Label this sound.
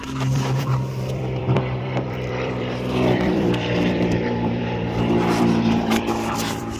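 engine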